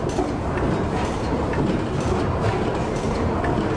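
A 1925 Otto 175 hp natural-gas engine running, with a steady, rhythmic mechanical clatter from its valve gear and crank as its big flywheels turn.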